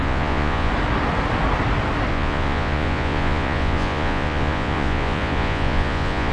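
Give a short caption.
Loaded tipper truck on the move: steady engine and road noise.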